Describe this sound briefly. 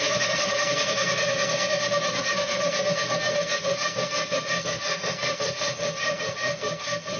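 Scale Fowler traction engine model running on the bench: rapid, even exhaust beats up the blast pipe with a steady whine, the oil gurgling up the blast pipe the only other noise.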